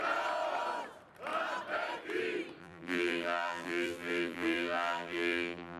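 Large crowd of protesters chanting a slogan in unison, the massed voices coming in rhythmic phrases with short breaks between them.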